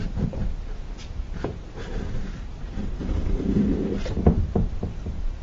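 A pastel stick rubbing and scratching across the painting board in short, irregular strokes.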